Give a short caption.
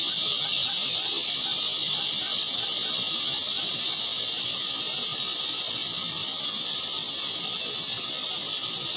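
Steady high-pitched hiss that swells and eases slightly in level, with no distinct calls or knocks.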